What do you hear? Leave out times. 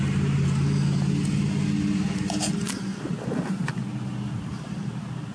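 Steady low drone of an engine running, with several fixed pitches held together.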